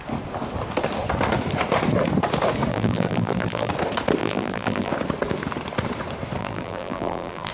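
Hooves of loose horses trotting and cantering on a dirt paddock: a dense, uneven run of hoof beats that thins out near the end.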